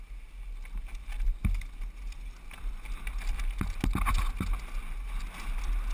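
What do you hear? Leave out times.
Downhill mountain bike on a dirt trail, heard from the rider's own camera: steady wind rumble on the microphone with tyre noise, and the bike rattling and knocking over bumps.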